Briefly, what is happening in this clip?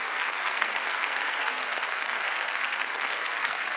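A large audience applauding: many hands clapping together in a dense, even patter that holds steady.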